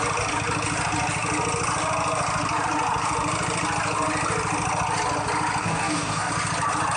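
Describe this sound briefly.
Small petrol engine running steadily, driving a coffee pulper that is stripping the skins from wet coffee cherries.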